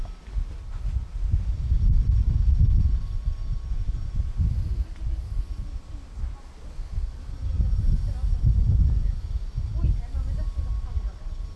Dalkey, Co. Dublin, Irland - Waiting to Get Going
Waiting in front of our hosts' house to get started on the day's tour, overlooking the bay.
County Dublin, Leinster, Republic of Ireland, 12 April 2013